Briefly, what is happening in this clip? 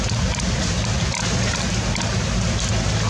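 Outdoor forest ambience.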